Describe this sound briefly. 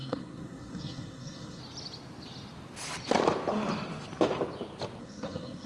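Tennis serves on a hard court: the ball bounced several times as light ticks.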